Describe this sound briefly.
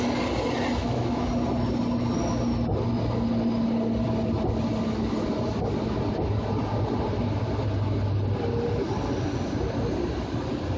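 Running noise inside an electric train's motor car, MoHa 2375 of set 2075F: a steady hum of traction motors and wheels on rail.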